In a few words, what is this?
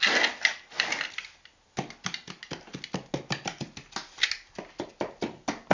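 straight edge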